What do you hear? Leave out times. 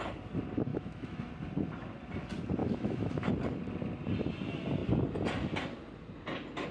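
Irregular metallic clanks and knocks over a low, rough machine rumble, the sound of an excavator working demolition debris.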